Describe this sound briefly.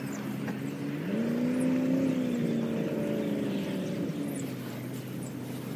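An engine running steadily.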